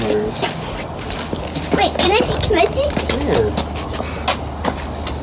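People talking at a distance, faint and indistinct, in a few short stretches, with occasional light clicks between them.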